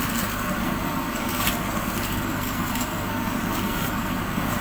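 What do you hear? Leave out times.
A covered pot of sinigang simmering on a glass-top stove.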